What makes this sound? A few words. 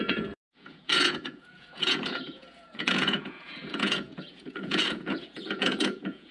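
ratchet wrench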